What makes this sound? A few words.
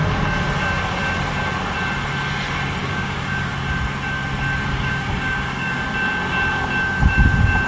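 crossing bell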